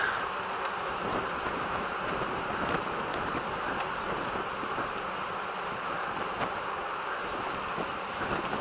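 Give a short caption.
Steady wind rushing over the microphone of a camera on a road bike at race speed, mixed with the rolling noise of the bike beneath.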